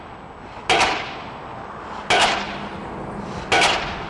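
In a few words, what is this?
pile driver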